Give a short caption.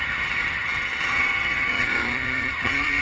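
Kawasaki KX100 two-stroke dirt bike engine pulling hard, its pitch climbing again and again and dropping back at each gear shift.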